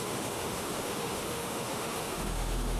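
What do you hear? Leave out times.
Steady rain hiss, with deep low rumbles swelling and fading several times.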